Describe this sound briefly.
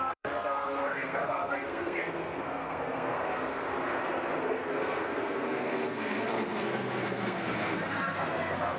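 Turboprop military transport aircraft flying a low display pass, with a steady propeller and engine sound.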